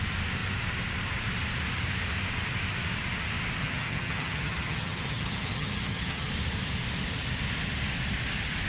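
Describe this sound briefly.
Waterfall spilling over a concrete dam wall into a pool.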